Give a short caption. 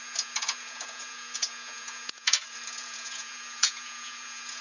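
Sped-up audio of an end mill being swapped into a CNC router's spindle: a steady hum with many quick, scattered clicks and clinks of tools and parts being handled.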